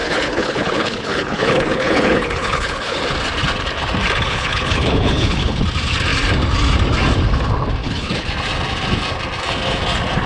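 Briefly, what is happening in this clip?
Electric pit bike's 2000 W QS Motor mid-drive motor whining under way, its pitch rising and falling with speed, over a steady rush of wind and tyre noise on a dirt trail.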